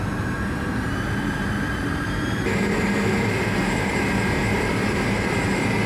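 Kenwood stand mixer motor running steadily while kneading pizza dough, a continuous whine. About two and a half seconds in its tone shifts and it gets slightly louder as the speed is turned up.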